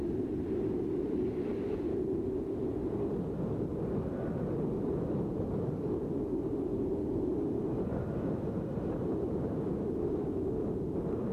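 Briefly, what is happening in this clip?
Steady loud rumble of a truck driving along a road: engine and tyre noise, unbroken.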